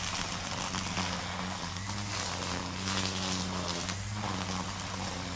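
Weed eater (string trimmer) running steadily and cutting through brush, its motor holding a constant pitch under the whirring hiss of the cutting line, which surges and eases and dips briefly about three and a half seconds in.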